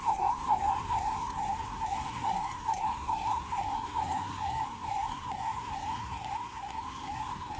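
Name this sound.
ambulance siren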